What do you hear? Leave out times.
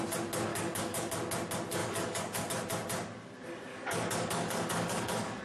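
Euromac ZX CNC turret punch press punching sheet steel.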